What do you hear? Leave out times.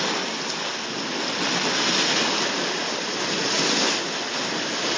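Churning Caldron, a boiling thermal pool, churning and splashing.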